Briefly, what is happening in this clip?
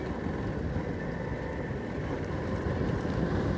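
Motorcycle riding along the road, its engine, tyre and wind noise picked up by a camera on the bike.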